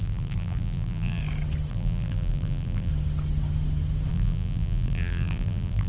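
White-tailed buck grunting, low short grunts, over a steady low hum from the trail camera. Two short higher-pitched calls come about half a second in and about four and a half seconds in.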